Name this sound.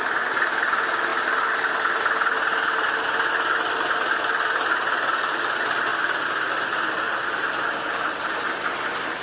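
diesel engine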